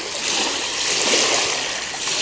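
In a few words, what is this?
waves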